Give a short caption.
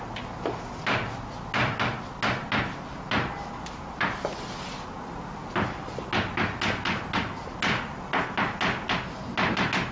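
Chalk tapping and scraping on a chalkboard as characters are written by hand.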